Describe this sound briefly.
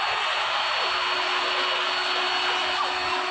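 Maspion electric hand mixer running steadily, its beaters whisking a basin of coconut oil mixed with KOH powder to lift impurities out as foam. A few faint clicks sound over the whirr.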